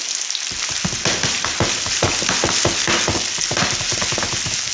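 Veal medallions in mushroom sauce sizzling in a frying pan just after white wine has been poured in, with a steady hiss and a run of sharp pops and crackles through the middle that then settles back to the hiss.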